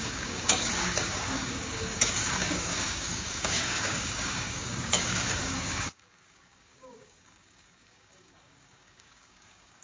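Paneer cubes, capsicum and onion sizzling in sauce in a wok while being stirred with a slotted steel spatula, which knocks sharply against the pan about four times. The sizzling cuts off suddenly about five and a half seconds in, leaving only faint small sounds.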